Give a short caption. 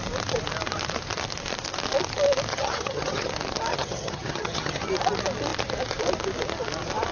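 Steady rain pattering, a dense haze of small drop ticks, with low murmured voices underneath.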